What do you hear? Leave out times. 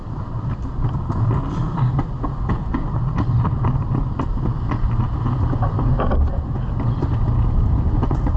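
Pantheon Trip longboard rolling on pavement: a steady low rumble from the wheels with frequent irregular sharp clicks and knocks.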